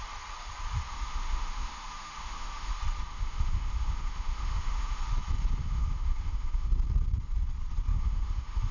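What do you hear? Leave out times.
SE&CR No 65 steam locomotive pulling its train away into the distance: a steady hiss over a heavy, uneven low rumble, with no distinct beats.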